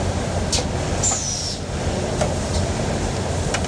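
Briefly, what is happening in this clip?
Injection moulding machine and its pneumatic insert robot running, with a steady machine noise throughout.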